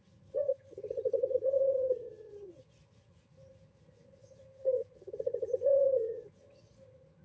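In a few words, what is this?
dove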